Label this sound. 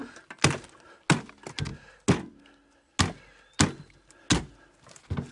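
wooden impacts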